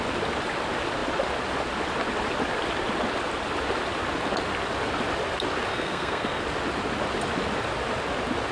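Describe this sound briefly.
Shallow river running over stones, a steady rushing hiss, with a few sharp pops from the small wood fire crackling.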